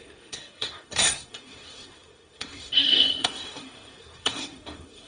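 Metal utensil clinking and scraping against a steel pressure-cooker vessel as thick cooked semolina is stirred: a few sharp clinks, with a louder ringing scrape about two and a half seconds in.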